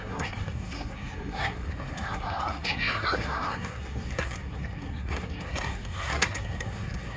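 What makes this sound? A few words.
voices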